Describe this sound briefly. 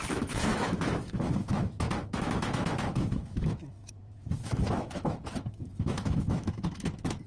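Sheet-metal valley flashing being handled and bent by hand, clattering and crackling with many quick irregular knocks of the metal.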